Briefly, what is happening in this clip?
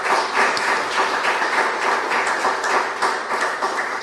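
Applause.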